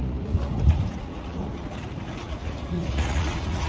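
Outdoor parking-lot noise: a steady low rumble of wind on the phone's microphone and traffic, with a short knock about a second in as the phone is handled.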